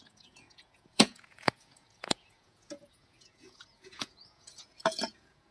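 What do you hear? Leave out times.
A large curved cleaver chopping through a whole chicken into a wooden log chopping block: several sharp, irregularly spaced chops, with quieter knocks of handling in between.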